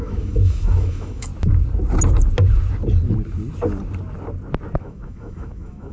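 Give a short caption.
Handling and paddling noise from a plastic fishing kayak: a low rumble of water and movement against the hull.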